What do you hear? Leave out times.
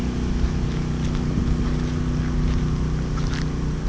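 A 7000-running-watt portable gasoline generator running under load with a steady, even engine hum. A few light knocks sound over it.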